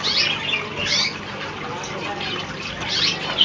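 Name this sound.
canary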